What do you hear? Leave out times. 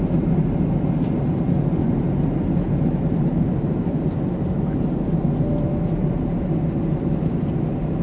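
Steady cabin drone of a Boeing 747-8 airliner in cruise: engine and airflow noise heard from a seat inside the cabin, a low, even rumble.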